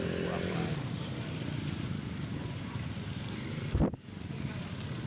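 Small motorbike engines running as bikes ride past, a steady hum with a slight falling pitch about half a second in. About four seconds in comes one sudden, very loud low thump.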